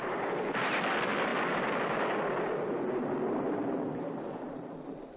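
Hurricane storm roar: a loud, dense rushing noise with no pitch, which grows brighter about half a second in and eases slightly near the end.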